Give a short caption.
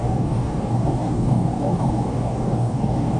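Steady low rumble of background room noise.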